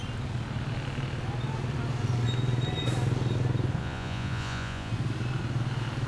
Soundscapes > Urban
Traffic in a street of Calapan city, Philippines. I made this recording near a downtown street of Calapan city (Oriental Mindoro, Philippines), standing just in front of Nuciti Mall, which shall open a few minutes later. One can hear quite heavy traffic with lots of vehicles (cars, motorcycles, some trucks and some jeepneys) passing by and onking at times, as well as the voices of some people in the street. Recorded in July 2025 with a Zoom H6essential (built-in XY microphones). Fade in/out applied in Audacity.